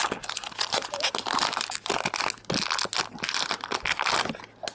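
Foil Digimon card booster pack wrapper crinkling and tearing as it is opened, in rapid irregular crackly bursts that die away about four and a half seconds in.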